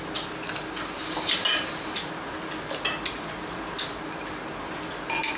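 Chopsticks tapping and clinking against ceramic bowls and the stew pot in scattered single strikes, the loudest about one and a half seconds in and again near the end, over a faint steady hum.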